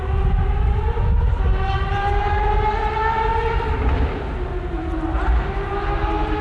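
Distant race car engines heard faintly across the circuit, their pitch slowly rising and falling as they accelerate and ease off, over a low background rumble.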